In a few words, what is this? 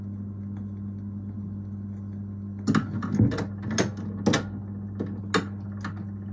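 record player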